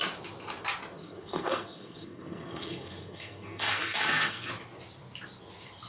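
Kitchen cookware sounds: shredded carrots tipped from a plastic tub into broth in a stainless steel pot, then a plastic ladle stirring the soup, with light knocks and sloshing and one louder stroke about four seconds in.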